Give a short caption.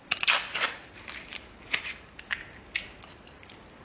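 Crinkly yellow wrapping being peeled and torn off a brass belt buckle and crumpled by hand, in repeated bouts of crackling and tearing with short pauses between them.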